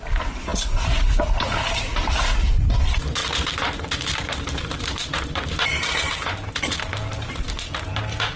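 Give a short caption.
Seasoned raw chicken wings being stirred and handled in a metal bowl, with scattered clicks and knocks.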